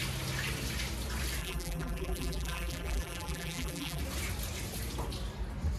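Kitchen faucet running into the sink, a steady splashing hiss of water.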